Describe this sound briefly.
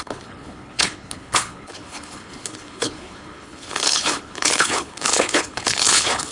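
Hands squeezing and pressing clear slime: irregular sticky pops, clicks and crackles, with louder clusters here and there, in several stretches split by short breaks.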